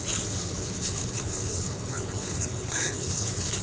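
Soft scuffs, scratches and rustles of a cat rolling on carpet, clawing and biting at a catnip sock, over a steady low hum.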